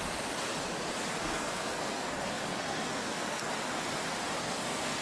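Water rushing steadily over a reservoir spillway weir, a continuous even roar of falling, churning water.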